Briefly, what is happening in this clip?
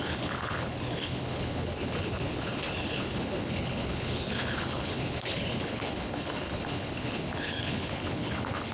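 Outdoor woodland ambience: birds chirping in short, repeated notes.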